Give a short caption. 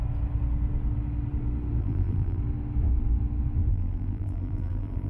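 Diesel railcar pulling away from a station, its engine running under load with a heavy low rumble and a steady hum, heard from inside the cab.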